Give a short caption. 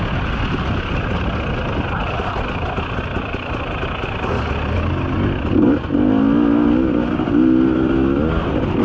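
A 300cc two-stroke enduro motorcycle ridden along a trail, heard close from the rider's own bike.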